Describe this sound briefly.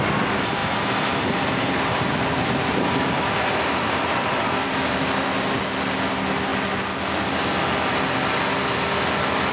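Steady city traffic noise.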